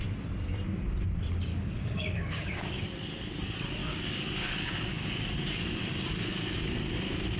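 Outdoor ambience: a low rumble with a few faint bird chirps, then about two and a half seconds in it changes to a steady high hiss.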